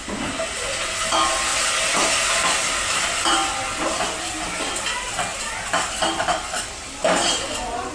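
Steel ladle stirring a pot of curry on a gas stove, scraping and knocking against the stainless-steel pot now and then, over a steady sizzle of cooking.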